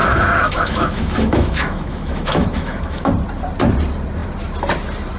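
Wooden battens knocking against a timber frame as they are handled and fitted by hand: about six sharp, separate knocks spread over a few seconds, with a low steady hum underneath.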